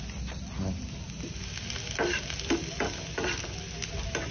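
Minced garlic sizzling in hot oil in a frying pan, with a metal spatula scraping and knocking against the pan several times from about two seconds in as it is stirred.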